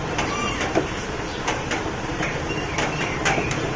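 Scattered light clicks and taps of a long screwdriver working the screws of a sheet-metal amplifier cover, with a few faint bird chirps.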